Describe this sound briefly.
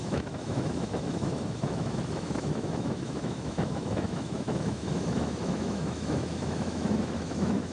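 Steady road and wind noise from a vehicle crossing a steel truss bridge deck, with wind buffeting the microphone.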